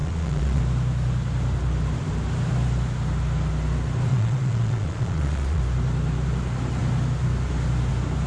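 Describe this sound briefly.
Fishing boat's engine running steadily: a constant low drone with an even hiss over it.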